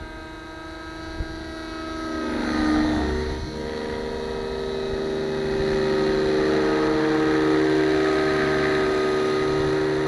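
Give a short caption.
JR Vibe 55 RC helicopter's O.S. nitro glow engine and rotors running in flight.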